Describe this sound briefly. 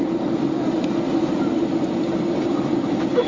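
Boeing 767 cabin noise on descent: a steady roar of jet engines and airflow past the fuselage, with a strong low hum, unchanging throughout.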